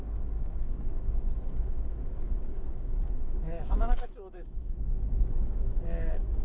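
Steady low rumble of a camper van's road and engine noise heard from inside the cab while driving, dipping briefly about four seconds in. A voice makes short sounds about halfway through and again near the end.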